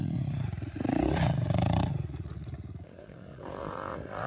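110cc dirt bike engine revving. It climbs about a second in, eases off, then revs up again near the end.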